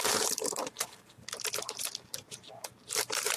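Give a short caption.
Clear plastic bag crinkling in the hands as paper tags are slid out of it, in irregular bursts.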